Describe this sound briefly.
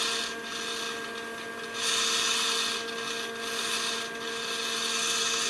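Steady electrical hum from the aircraft SAT/TAS indicator and its test transformer under 115 V AC power, over a faint whir from the temperature needle's servo drive. The whir rises and falls a few times as the servo chases the setting of the potentiometer.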